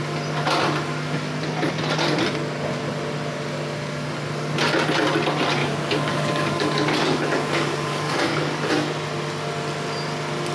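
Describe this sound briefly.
Hitachi hydraulic excavator's diesel engine running steadily while the machine slews and works its bucket among felled logs.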